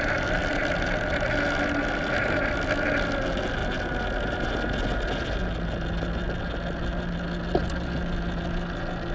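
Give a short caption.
Electric motor and geared drivetrain of a 1/10-scale Boom Racing BRX02 RC crawler whining steadily at an even pitch.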